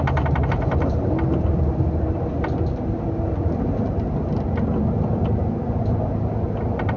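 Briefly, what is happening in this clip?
Vehicle engine running steadily while driving, with frequent short rattles and clicks over the drone.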